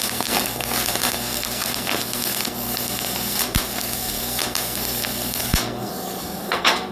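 Electric arc welding: a steady crackling hiss with a faint electrical hum and irregular sharp pops, a few of them louder. It dies down near the end.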